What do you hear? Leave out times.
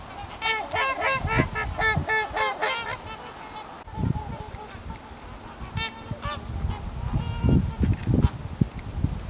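A flock of swans calling.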